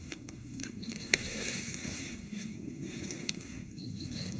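Footsteps through low forest-floor shrubs and dry twigs, with scattered faint crackles and two sharp twig snaps about one and a half and three and a half seconds in, over a low rumble on the microphone.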